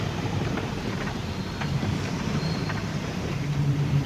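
Steady engine and road noise inside the cabin of a moving car, with a low hum and some wind noise.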